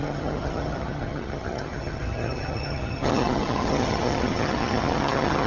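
Low steady rumble of a motorcycle, then a little past halfway a sudden jump to the louder steady drone of the motorcycle under way: a low engine hum with wind and road noise on the microphone.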